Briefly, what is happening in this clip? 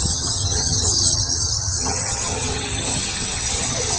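Airless paint spray gun hissing steadily as it sprays paint, a continuous high-pitched hiss with a faint low hum underneath.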